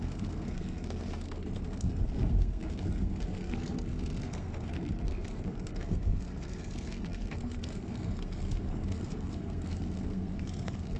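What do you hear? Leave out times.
Heavy rain hitting a moving car, heard from inside the cabin, over a steady low rumble of tyres on the wet road.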